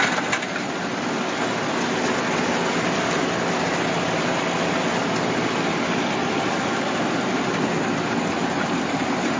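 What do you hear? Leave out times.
New Holland TC57 combine harvester running while it cuts soybeans, growing steadily louder and brighter as it comes right up close, with the steady clatter of its header.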